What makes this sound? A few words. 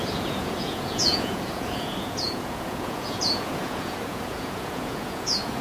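bird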